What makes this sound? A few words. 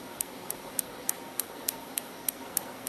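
spudger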